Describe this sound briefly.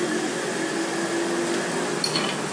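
A metal utensil clicking and scraping against a nonstick appe pan as cooked rava appe are turned and lifted out of its cups: many short, irregular clicks over a steady sizzling hiss.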